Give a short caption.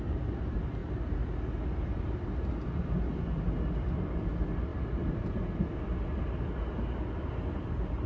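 Steady running noise of a moving train heard from inside a passenger car: a continuous low rumble of wheels on the rails with no breaks or changes.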